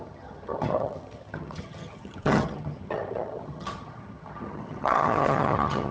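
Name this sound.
bowling ball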